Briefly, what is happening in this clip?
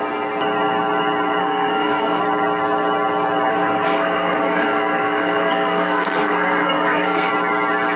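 A steady hum with many evenly spaced overtones, holding one pitch throughout, with a few faint taps.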